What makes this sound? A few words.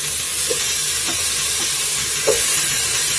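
sizzling food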